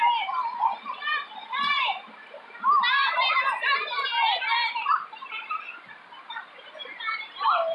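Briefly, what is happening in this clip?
Children's voices, chattering and calling out as they play, with short lulls between bursts.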